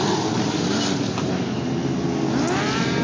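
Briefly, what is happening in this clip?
Several sport-bike engines running at once, with one bike's engine revving up.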